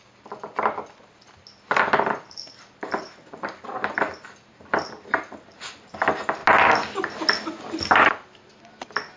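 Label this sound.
dog puzzle toy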